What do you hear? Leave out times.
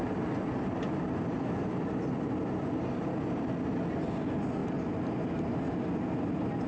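Steady cabin noise of an Airbus A320 on approach, heard from a window seat over the wing: the even rush of airflow and the hum of its CFM56 engines, with no change in level.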